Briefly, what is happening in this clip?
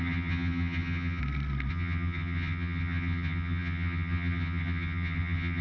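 BBV2+2 hovercraft's engine and fan running steadily under way.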